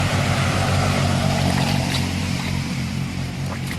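A steady low engine hum under an even hiss.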